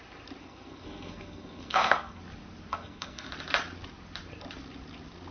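Iced coffee being sipped through a straw from a plastic cup: one short sucking slurp about one and a half seconds in, then a few small clicks and mouth sounds.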